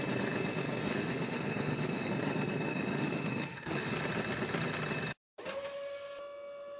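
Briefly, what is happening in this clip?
Small motor of a model tractor's auger attachment running as the auger bores holes in sand. A steady high whine alternates with louder, rougher stretches, and the sound cuts off abruptly several times.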